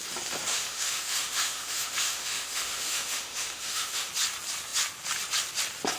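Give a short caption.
Food sizzling and frying in a hot pan: a steady hiss full of irregular crackles.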